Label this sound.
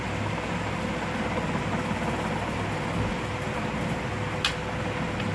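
background hum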